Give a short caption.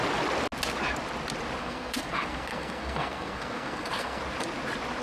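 Shallow rocky stream running steadily over stones.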